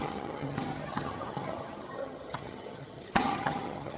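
Indistinct background chatter with scattered sharp knocks and thumps, the loudest about three and a half seconds in.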